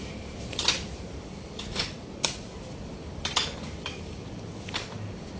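A series of sharp, irregular clicks and clinks, about seven of them, the loudest near the end, over a steady low background hum.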